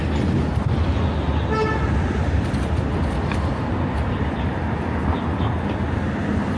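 Street ambience from a moving bicycle: a steady low traffic and road rumble, with one short horn toot about one and a half seconds in.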